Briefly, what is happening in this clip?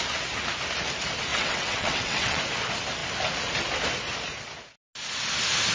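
Hail and heavy rain pouring down in a dense, steady hiss of stones and drops striking.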